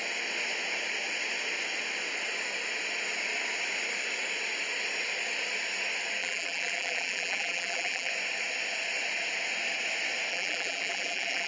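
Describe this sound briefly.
Soko G2 Galeb's Rolls-Royce Viper turbojet running steadily in flight, heard from inside the cockpit as a dense, even noise.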